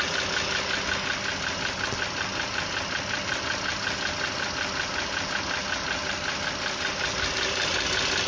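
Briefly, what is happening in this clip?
Dodge Journey V6 engine idling, with a fast, steady clicking tap from the top of the engine. The owner is pretty sure the tap comes from the rocker arm assemblies, whose rockers have shifted off their oil holes and run short of oil.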